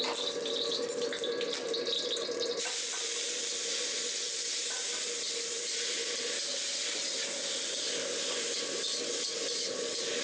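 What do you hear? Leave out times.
Commercial gas wok burner running with a steady roar and hiss, while a metal ladle clinks and scrapes against a carbon-steel wok.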